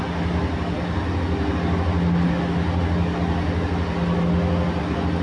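A steady low machine hum over an even hiss, unchanging throughout.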